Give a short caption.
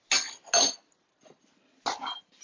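Hard pieces of flooring material clicking and clattering against each other and the floor as they are handled, in short irregular clusters with pauses between.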